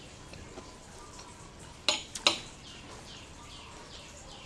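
A fork clinks twice against a plate about two seconds in, over a bird chirping steadily in short falling notes, about three a second.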